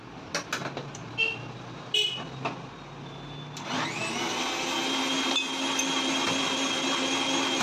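A few clicks and knocks, then an electric juice blender starts about three and a half seconds in and runs steadily with a hum.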